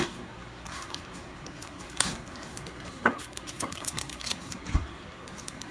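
A few scattered light taps and clicks from handling things on a tabletop, over a low steady hum. The last tap, near the end, is duller, like a soft thump.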